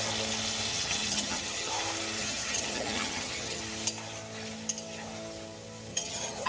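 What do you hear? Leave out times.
Water hitting hot oil and masala in a metal kadai sizzles steadily as a spatula stirs and turns the pointed gourd and potato pieces.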